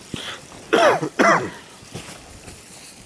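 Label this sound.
cough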